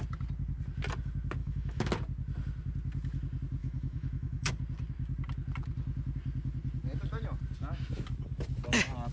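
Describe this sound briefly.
Polaris RZR side-by-side's engine idling steadily, with a few sharp clicks over it.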